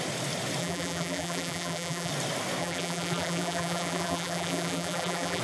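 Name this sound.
waterwheel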